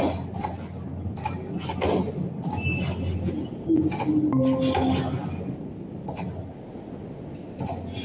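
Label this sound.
clinking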